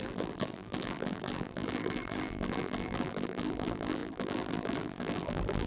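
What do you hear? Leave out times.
Marching drum beaten in a rapid, uneven stream of sharp strokes over the low noise of a marching crowd.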